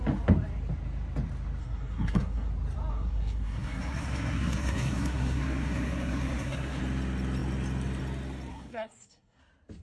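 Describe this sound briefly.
A horse's hooves knocking on a wooden horsebox ramp as it is loaded into the lorry.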